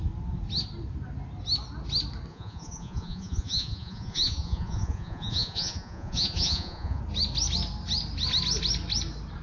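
Birds chirping: short, sharp, downward-sliding chirps that come more often and in a quick run in the last few seconds, over a faint low background rumble.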